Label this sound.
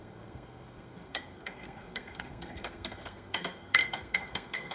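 spoon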